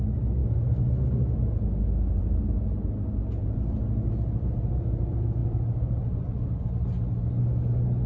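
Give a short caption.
Volvo B7RLE bus's rear-mounted six-cylinder diesel engine and drivetrain heard from inside the passenger cabin while driving, the engine note changing pitch several times.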